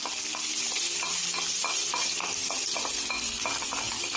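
Sliced onions sizzling in hot oil in a stainless steel pan while a wooden spatula stirs them, knocking and scraping against the pan about four times a second over a steady hiss of frying.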